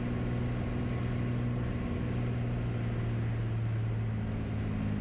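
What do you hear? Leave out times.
Beechcraft A36 Bonanza's piston engine droning steadily at low power through the landing, with a single low hum.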